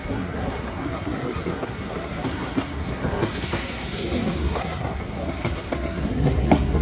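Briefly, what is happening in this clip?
A Dutch NS ICM (Koploper) intercity train running past along the platform, its wheels clattering over rail joints.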